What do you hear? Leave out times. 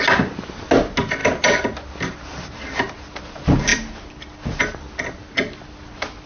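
Scattered, irregular light clicks and taps of metal tools and parts being handled on a bench vise holding a knife being fitted with a brass rivet pin.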